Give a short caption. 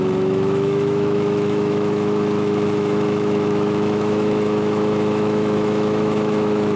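Honda push mower's single-cylinder four-stroke engine running steadily on a work stand after a carburettor and governor adjustment.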